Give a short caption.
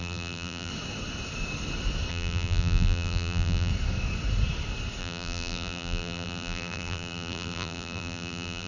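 Outdoor ambience: a steady high insect drone.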